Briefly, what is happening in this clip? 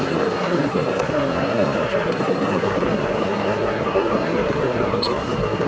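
Steady road and engine noise inside the cabin of a moving car, an even rushing hum.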